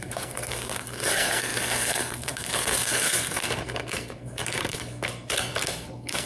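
Paper instant-oatmeal packets crinkling and rustling as they are handled, with a longer rustle about half a second in, followed by a run of sharp crackles.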